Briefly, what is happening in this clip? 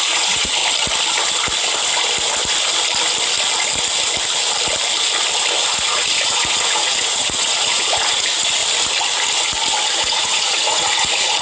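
Water running steadily for about half a minute, an even continuous hiss that starts and stops abruptly.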